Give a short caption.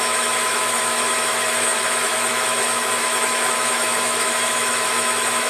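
Metal lathe starting abruptly and running steadily with a whine, its spindle turning a rifle barrel while a radius cutter is fed in to cut a thread relief groove.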